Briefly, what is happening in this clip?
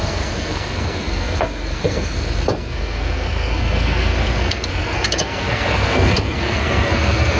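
Diesel bus engine idling steadily.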